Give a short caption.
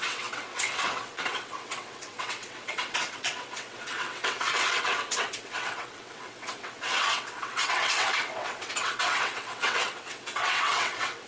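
Umbrella cockatoo chewing and tearing at a cardboard tube.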